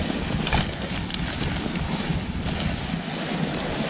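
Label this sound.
wind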